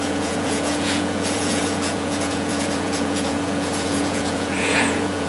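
Felt-tip marker writing on paper: faint, irregular scratching strokes.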